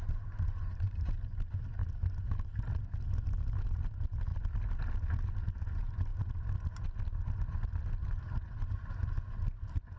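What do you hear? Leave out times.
Mountain bike riding fast over a dirt trail, heard through a bike-mounted action camera: a steady deep rumble of wind and vibration on the microphone, with scattered clatter and ticks from the bike jolting over bumps.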